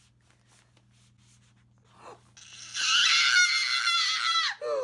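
A young woman's high-pitched squeal of delight, starting about two and a half seconds in and held for about two seconds with a wavering pitch, then dropping into a lower, falling whimper near the end. Before it there is faint rustling as the album is handled.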